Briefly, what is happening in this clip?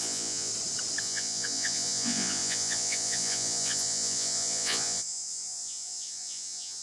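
Steady high-pitched drone of insects, with short faint chirps now and then.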